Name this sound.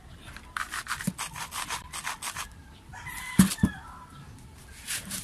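angle grinder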